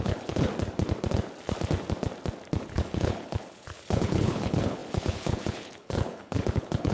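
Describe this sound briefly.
Fireworks going off in quick succession: a dense string of bangs and crackles from bursting aerial shells, with a few short lulls.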